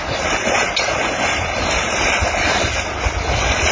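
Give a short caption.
Water swishing and splashing as a person wades through shallow river water, getting louder as he comes closer, with wind rumbling on the microphone.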